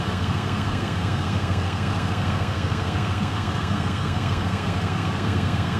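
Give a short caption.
Steady background hum and hiss of room noise, like a ventilation or air-conditioning fan.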